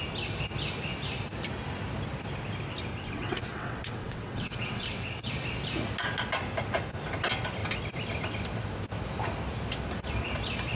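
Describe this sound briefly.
Birds calling.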